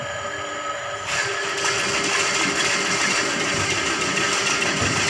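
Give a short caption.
Electric drain-cleaning machine running steadily, its coiled steel spring cable spinning in a clogged drain pipe.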